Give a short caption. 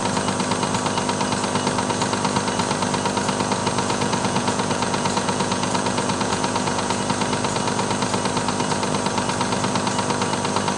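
Cassette deck running: the tape transport's small motor and mechanism give a steady whir with a fast, even flutter.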